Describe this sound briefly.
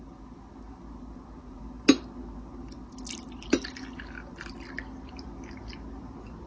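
Coffee poured from a glass server into a glass cup: a faint liquid trickle.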